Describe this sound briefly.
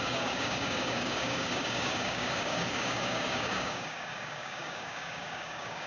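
South African Railways Class 19D steam locomotive hissing with escaping steam.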